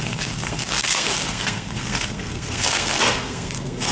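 Plastic packaging crinkling and rustling in irregular bursts as hands pull apart a plastic courier bag and the bubble wrap inside it.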